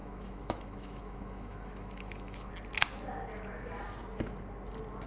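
Kitchen scissors snipping baby kailan (Chinese broccoli) stems: a few sharp, separate snips, the loudest about three seconds in.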